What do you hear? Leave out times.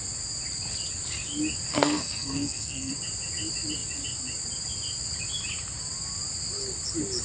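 Insects in tropical forest, such as crickets, keep up a steady, faint, high-pitched drone. Over it birds chirp in short trills, and a few low notes repeat in short runs.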